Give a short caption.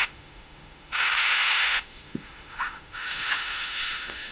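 Gloved hands handling Apple AirPods Max headphones.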